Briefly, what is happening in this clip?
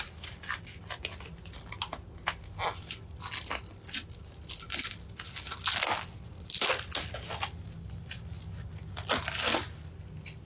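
Plastic cling film crinkling and crackling as it is peeled and pulled off a glass baking dish, bunching up as it clings. The crackles come in irregular sharp clusters.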